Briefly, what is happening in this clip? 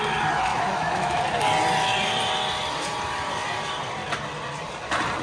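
Model train with a BNSF diesel locomotive running over a layout bridge.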